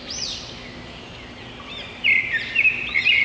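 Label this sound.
birds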